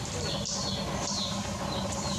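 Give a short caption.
Wild birds chirping in short, quick falling calls, several loud ones standing out.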